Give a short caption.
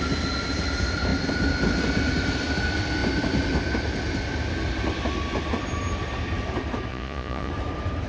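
Italo ETR 675 high-speed electric train pulling out.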